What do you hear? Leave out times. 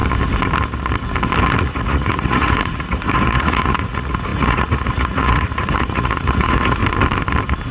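Bandolero race car's Briggs & Stratton V-twin engine running, heard from inside the cockpit, with an uneven, fluctuating level.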